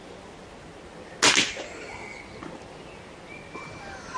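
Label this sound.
air rifle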